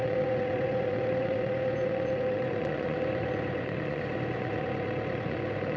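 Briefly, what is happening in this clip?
Tractor engine running steadily, heard from inside the cab while pulling a lawn roller.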